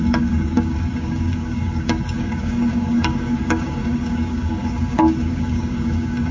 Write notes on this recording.
slight rain on the beach recorded in a short tube, (zoom h2, okm)